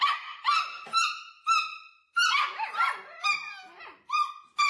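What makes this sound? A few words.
puppy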